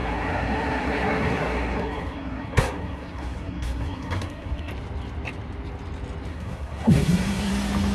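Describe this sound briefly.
Rear-loading electric garbage truck's compactor cycling.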